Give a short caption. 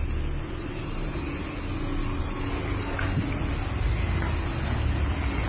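Cicadas shrilling steadily in a high-pitched summer chorus, with a low rumble underneath and a few faint ticks.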